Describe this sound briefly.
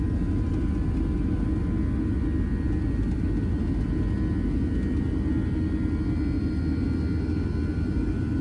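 Boeing 737-800 jet airliner heard from inside the cabin.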